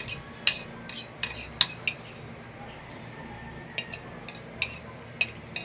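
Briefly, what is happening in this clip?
Metal spoon and fork clinking and scraping against a ceramic plate while eating.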